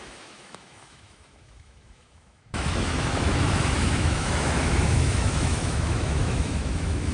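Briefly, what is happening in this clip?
Toyota Land Cruiser 300's 3.3-litre twin-turbo diesel driving off-road, its engine note rising and falling under a rushing noise of tyres and wind.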